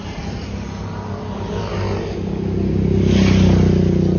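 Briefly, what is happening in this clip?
A motor vehicle engine running steadily at idle.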